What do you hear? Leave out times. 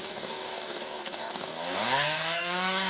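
Small chainsaw cutting wood with its engine revving up and down, carving deadwood into a plum tree trunk.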